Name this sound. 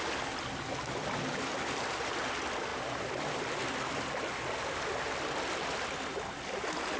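wind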